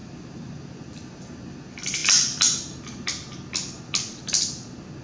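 Close-miked eating of snow crab legs: a quiet start, then a run of about seven sharp crackling snaps over roughly three seconds as the shell is cracked and the meat bitten out.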